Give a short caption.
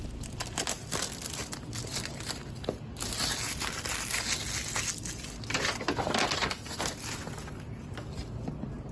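Handling noises in a small room: scattered clicks and rustling and crinkling of packaging.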